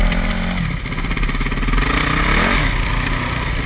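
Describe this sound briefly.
Yamaha WR450F dirt bike's single-cylinder four-stroke engine running on a trail ride.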